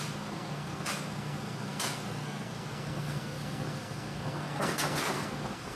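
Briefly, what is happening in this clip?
Kitchen clatter: dishes and metal utensils knocking and clinking.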